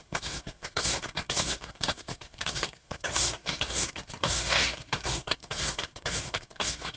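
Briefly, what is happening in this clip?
A plastic trigger spray bottle squirting water into a drinking cat's mouth.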